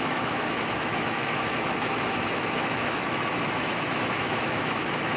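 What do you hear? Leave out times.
New Holland 640 tractor's diesel engine running steadily under load while it drives a rice thresher, with the thresher's drum and blower churning out straw.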